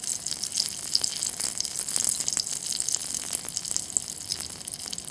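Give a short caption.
Margarine sizzling in a non-stick frying pan as a hot dog bun toasts in it. After a cut comes louder, crackling frying as shrimp cook in the hot fat.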